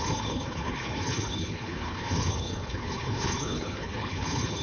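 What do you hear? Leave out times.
Aristocrat Bao Zhu Zhao Fu Red Festival slot machine tallying its Ultra Spins bonus into the win meter.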